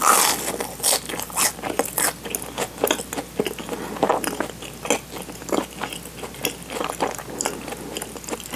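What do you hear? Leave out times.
Crisp bites into a toasted Nutella sandwich and crunchy chewing of the toast close to the microphone.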